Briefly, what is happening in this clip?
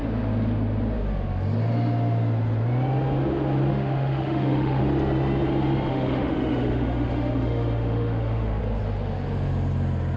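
Small loader's engine running steadily under load, its pitch shifting a few times, as it pushes a scraper blade through manure slurry along a slatted barn floor.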